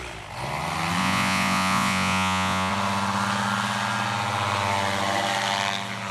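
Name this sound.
paramotor engine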